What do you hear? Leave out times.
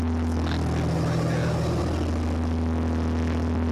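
Fishing boat's engine running steadily underway: a loud, even, low drone.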